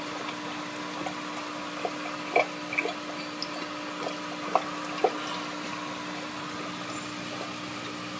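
Home aquarium filter and pump running with a steady hum and trickling water, with a few small drips about two to five seconds in.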